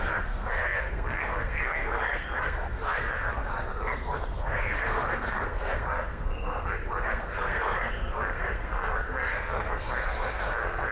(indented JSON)
{
  "title": "Königsheide, Berlin - frog concert",
  "date": "2018-06-04 20:15:00",
  "description": "Berlin Königsheide, remains of an ancient forest, little pond with many frogs, and many Long-tailed tits (german: Schwanzmeise) in the oak trees.\n(Sony PCM D50, Primo EM172)",
  "latitude": "52.45",
  "longitude": "13.49",
  "altitude": "35",
  "timezone": "Europe/Berlin"
}